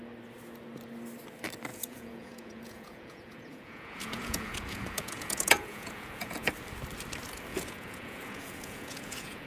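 Scattered handling clicks and knocks as a new evaporative cooler motor is set onto its metal mounting bracket, with about four sharp ones in the second half. They sit over steady outdoor background noise that grows louder about three and a half seconds in.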